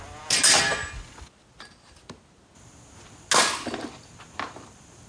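Several sharp clacks and knocks, the loudest about half a second in and another about three and a half seconds in, with smaller taps after: a long metal straightedge being handled and set down on a thin wall panel lying on sawhorses.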